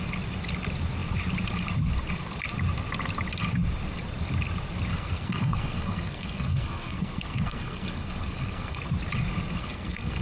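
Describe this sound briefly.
Sea kayak moving across calm water.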